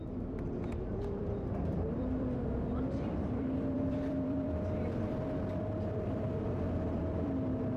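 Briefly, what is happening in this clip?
Volvo B7TL double-decker bus's diesel engine and drivetrain heard from inside the bus, pulling steadily at road speed.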